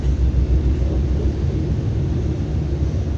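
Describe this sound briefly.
An ES2G Lastochka electric train running, heard from inside the passenger car.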